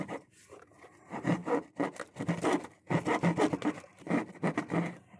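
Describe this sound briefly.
A loose hacksaw blade sawing back and forth through a plaster-of-Paris hill shell laid over paper towels and cardboard lattice, a quick run of rasping strokes with a couple of short pauses.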